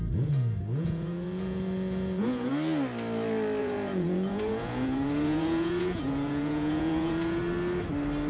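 Suzuki Hayabusa's inline-four engine launching down a drag strip. It is held at steady revs, then pulls hard with the pitch climbing through the gears, dropping sharply at two quick upshifts near the end.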